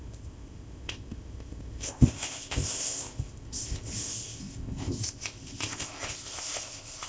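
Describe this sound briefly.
A sheet of 80 g/m² printer paper being folded by hand: soft rustling and brushing in short, irregular bursts as a flap is laid over and the crease is pressed and run flat with the fingers, with a couple of light knocks.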